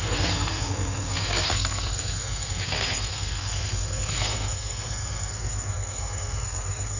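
Insect chorus of crickets in summer vegetation: a steady high-pitched drone with a still higher trill that keeps switching on and off.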